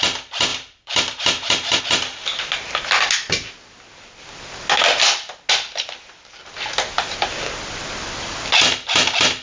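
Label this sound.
airsoft gun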